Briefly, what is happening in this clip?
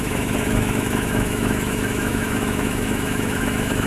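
Quadcopter drone's motors and propellers whirring in a steady, continuous hum.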